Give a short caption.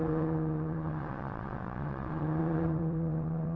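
Steady road and engine noise inside an Infiniti G35 sedan cruising at highway speed.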